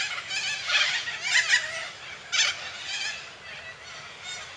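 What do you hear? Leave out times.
Cockatoos calling.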